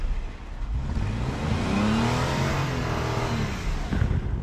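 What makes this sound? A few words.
jeep engine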